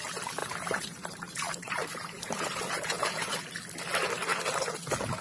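Water sloshing and splashing in a plastic basin as a hand scrubs a muddy plastic toy rifle under the surface, an uneven run of swishes and small splashes.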